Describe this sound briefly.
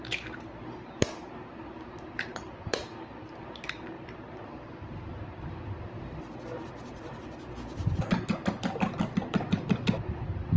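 Kitchen utensils mashing and mixing sweet potato in a glass baking dish: scattered clicks and scrapes against the glass.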